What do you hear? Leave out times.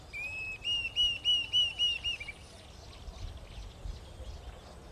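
Diederik cuckoo calling: two series of about eight clear, plaintive whistled notes, each note rising and falling.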